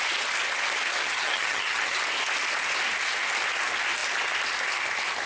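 Audience applauding. The clapping holds steady, then thins out and fades near the end.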